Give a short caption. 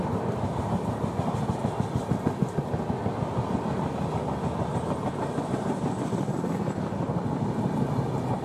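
A long train of Indian Railways passenger coaches rolling past, its wheels clattering steadily on the track.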